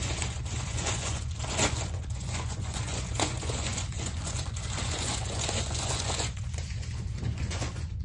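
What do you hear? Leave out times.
Clear plastic protective film on a diamond painting canvas crinkling and crackling as the canvas is handled and moved.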